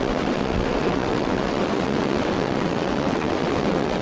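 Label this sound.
river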